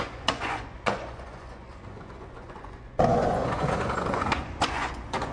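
Skateboard wheels rolling over paving stones, with several sharp clacks of the board against the ground. The rolling noise dies down, then returns louder all at once past the middle, followed by a few more clacks.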